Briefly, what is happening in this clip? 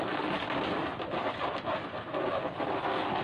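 Inflated latex balloons rubbing and squeaking against each other and against hands as they are twisted together into a cluster, with irregular squeaks and scrapes throughout.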